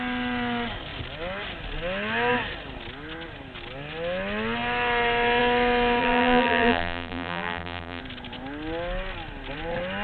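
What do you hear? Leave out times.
Turbocharged Polaris Dragon 800 two-stroke snowmobile engine working in deep powder.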